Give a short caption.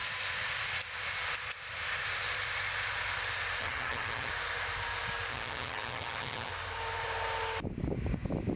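Stadler Flirt electric multiple unit running close by: a steady rush of wheels on rail with a motor whine that slowly falls in pitch.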